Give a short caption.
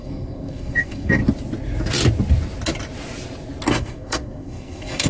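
A series of sharp clicks and knocks from handling things inside a parked car, about seven in all, some in quick pairs, over a steady low rumble.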